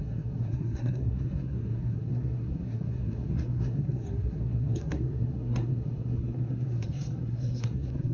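A mechanical pencil's tip ticking and scratching faintly on a drawing panel in short, scattered strokes, over a steady low hum of room noise.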